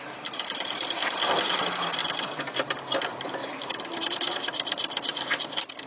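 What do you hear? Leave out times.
Hand ratchet wrench clicking in long quick runs as the bolts of a car's rear brake caliper are backed out.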